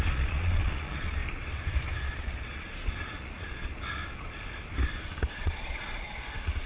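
Longboard wheels rolling over asphalt, with wind buffeting the microphone of the rider's camera. A few sharp clicks sound near the end.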